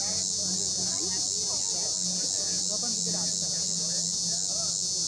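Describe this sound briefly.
A steady, high-pitched chorus of insects that runs without a break.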